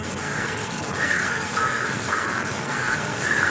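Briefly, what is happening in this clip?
Garlic frying quietly in hot oil in a kadhai, stirred with a wooden spatula.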